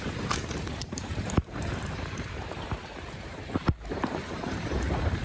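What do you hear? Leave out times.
Heavy downpour heard from a moving bicycle: a dense, steady rushing hiss of rain, wind buffeting the microphone and tyres through water on the road, broken by frequent sharp ticks and knocks.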